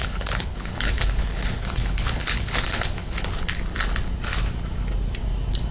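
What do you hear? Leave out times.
Chewing and crunching of crisp matcha Pocky biscuit sticks close to the microphone.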